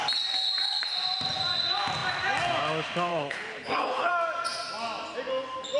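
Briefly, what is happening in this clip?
Live basketball play on a hardwood gym court: a ball bouncing, sneakers squeaking and players calling out in an echoing hall.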